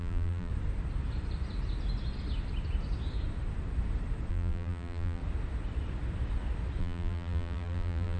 cologne, stadtgarten, soundmap, venloerstrasse
stereofeldaufnahmen im september 07 mittags
project: klang raum garten/ sound in public spaces - in & outdoor nearfield recordings
stadtgarten park, venloerstrasse